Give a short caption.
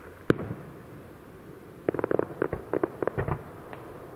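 Aerial fireworks shells bursting.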